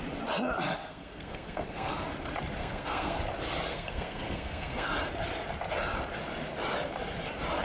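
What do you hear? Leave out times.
Cyclocross bike ridden over rough ground.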